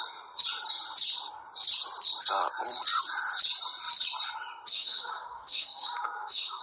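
Birds chirping in short high bursts that repeat about once a second, with lower chattering calls underneath.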